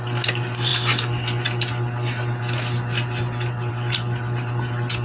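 Eating sounds: chewing and scattered small clicks and scrapes of a spoon and hands on plates of rice, over a steady low hum.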